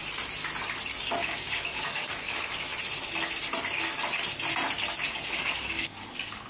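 Boneless chicken 65 pieces deep-frying in hot oil in a pan: a steady sizzling hiss, with a few light clicks of a steel slotted spoon against the pan as the browned pieces are turned. The sizzle drops a little about six seconds in.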